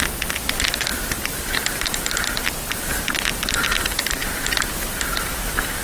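Bicycle rolling along a gravel track: an irregular scatter of sharp clicks and ticks from stones under the tyres and the bike's rattle.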